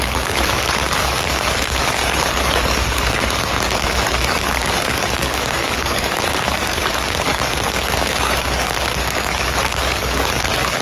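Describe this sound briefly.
Steady rain falling on a tent, heard from inside: a continuous patter with many single drops tapping out sharply above it. A low rumble comes and goes underneath.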